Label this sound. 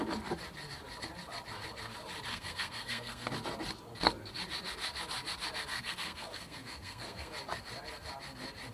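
brush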